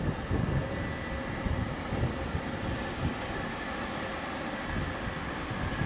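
Bombardier TRAXX class 186 electric locomotive hauling an intermodal container train past: a steady low rumble of the train on the rails, with a faint steady high whine over it.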